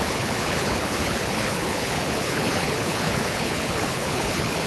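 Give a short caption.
Whitewater rapids of a mountain river rushing over and between boulders: a loud, steady wash of water noise.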